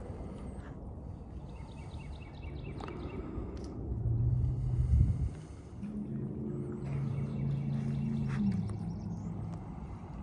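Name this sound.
wind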